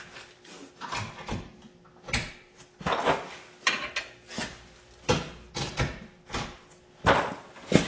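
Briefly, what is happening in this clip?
Metal hand tools and sockets being handled: irregular clinks, clatters and knocks, some ringing briefly.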